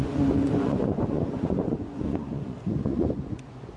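Wind buffeting the microphone, over the steady low drone of a distant circling air tanker's engines, which fades about a second in.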